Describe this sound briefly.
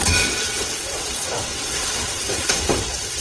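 Water running from a kitchen tap into a pot.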